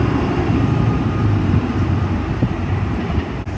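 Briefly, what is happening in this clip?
Buses' diesel engines running as they turn past.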